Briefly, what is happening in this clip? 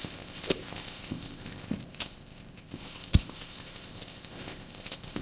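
A plastic sweet wrapper, a crisp packet, crisps and foil crumpled and crushed by hand in a dense run of crinkling crackles that imitate a crackling fire.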